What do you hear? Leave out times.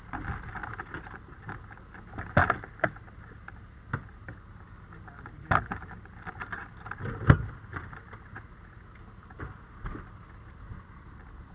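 Brush truck's fire pump and engine running steadily, with scattered knocks and clunks as valves and fittings on the pump panel are worked.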